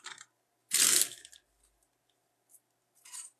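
A short crinkling rustle about a second in, then a few faint rustles and taps: a plastic bag of marshmallows and a craft-foam candy box being handled.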